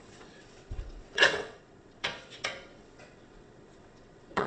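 Metal knocks and clatter as a General Radio Strobotac's chassis is handled and taken out of its metal case. There are about four or five separate knocks, the loudest about one and a half seconds in.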